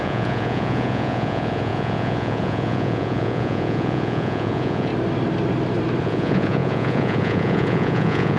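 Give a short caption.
LS compact tractor's diesel engine running steadily while it drives a Sicma PTO rototiller through the soil.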